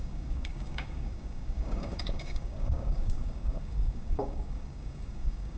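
Scattered small clicks and clinks of metal and glass loading gear being handled while a black-powder muzzle-loading pistol is loaded, with one ringing clink a little past the middle.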